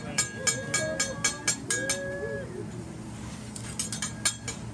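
Metal teppanyaki spatula and knife clanging against each other and the steel griddle. There is a quick run of about nine ringing strikes in the first two seconds, and three more a little before the end.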